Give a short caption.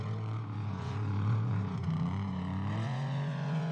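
Mega truck's engine revving hard over and over, its pitch climbing and dropping again and again as the truck is driven through the dirt.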